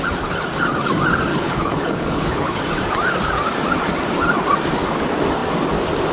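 Steady rush of ocean surf and wind buffeting the microphone.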